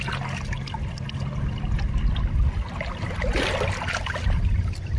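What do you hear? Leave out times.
Water splashing and trickling in several short spells over a low steady rumble, as freshly caught fish are cleaned and rinsed.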